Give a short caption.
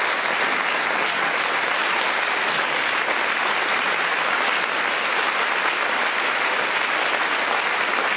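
A grand piano's last chord fades away.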